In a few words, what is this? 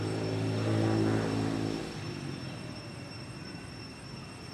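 vehicle engine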